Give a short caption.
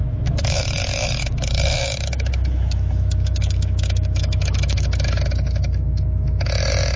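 Boat engine running at idle, a steady low rumble, with several short hissing bursts over it.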